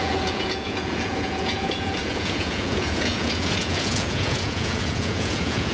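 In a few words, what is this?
train horn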